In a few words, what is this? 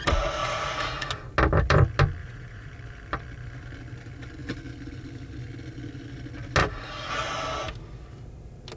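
vacuum cleaner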